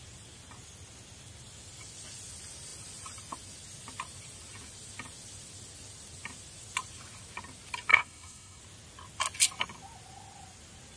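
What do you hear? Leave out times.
Scattered light clicks and taps of a knife and fingers on a wooden cutting board during hand food preparation.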